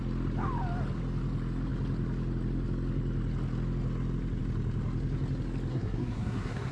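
Small outboard motor on an inflatable dinghy running at low speed, a steady, rapidly pulsing hum; it changes and eases slightly near the end as the dinghy comes alongside.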